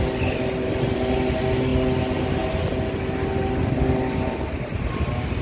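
Bagpipes sounding long held notes over their drones, with a low rumble of wind on the microphone; the notes stop about four and a half seconds in and a single higher note sounds near the end.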